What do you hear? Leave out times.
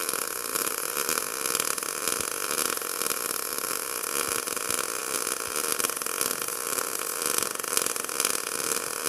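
Merkle MobiMIG 180K MIG welding arc running steadily in the ColdMIG controlled short-circuit process, a continuous dense hiss.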